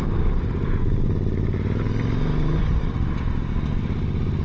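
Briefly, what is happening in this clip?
KTM 950 Super Enduro's V-twin engine pulling away and riding on.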